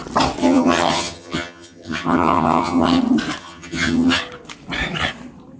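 Two Patterdale terriers growling at each other in play as they wrestle and tug over a stick, in several rough bouts with short pauses, dying away about five seconds in.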